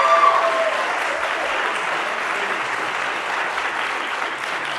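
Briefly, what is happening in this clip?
Audience applauding steadily.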